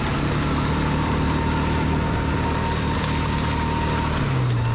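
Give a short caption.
Small ATV engine running while riding a dirt trail, mostly at a steady note.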